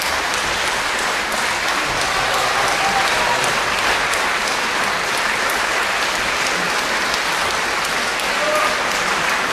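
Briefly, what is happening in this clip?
Concert hall audience applauding.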